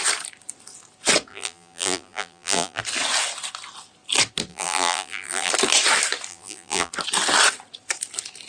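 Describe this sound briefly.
Thick slime mixed with soft clay being kneaded and stretched by hand.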